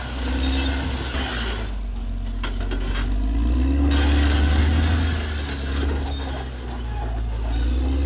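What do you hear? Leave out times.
Caterpillar D6R XL crawler bulldozer working: its diesel engine runs under changing load, the engine note rising and falling several times, over the clatter and squeal of its steel tracks.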